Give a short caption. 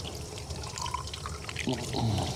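Water from a hose running and splashing steadily over squid as it is rinsed and cleaned by hand, with many small wet clicks from the handling.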